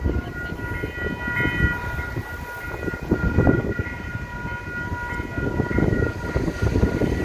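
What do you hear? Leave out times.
A distant Metrolink train approaching, its locomotive horn sounding in long steady blasts that fade and return, over a steady low rumble.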